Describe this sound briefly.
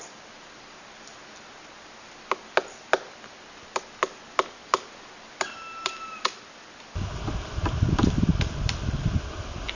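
Black woodpecker pecking at tree bark.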